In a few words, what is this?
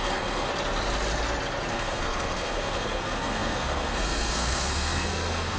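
truck horn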